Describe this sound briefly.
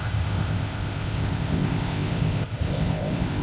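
Interior sound of a LiAZ 6213.22 diesel city bus: engine running.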